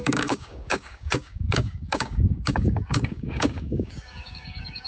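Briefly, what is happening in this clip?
Hammer blows on a wooden beam and its metal post base bracket.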